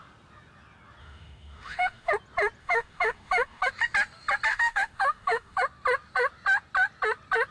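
Hen turkey yelping made by mouth, most likely on a diaphragm call: a long, loud run of about twenty yelps at roughly three a second, each note breaking downward in pitch. It starts about one and a half seconds in.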